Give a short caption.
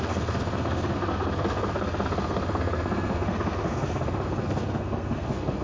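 Linde H30 forklift engine idling with an even, knocking pulse.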